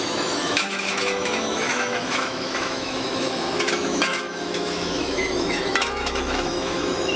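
Factory workshop noise: irregular knocks and clinks of metal pans being handled, over a steady machine hum.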